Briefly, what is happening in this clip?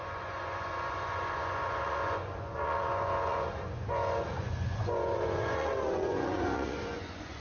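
Amtrak passenger train sounding its multi-chime horn in several blasts as it approaches a grade crossing, the chord dropping in pitch as the locomotive passes.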